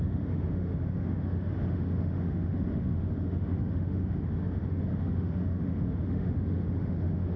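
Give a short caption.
North Wing ATF ultralight trike's engine and pusher propeller running steadily in flight: a constant low drone with a thin steady higher tone over it, mixed with wind rushing over the microphone.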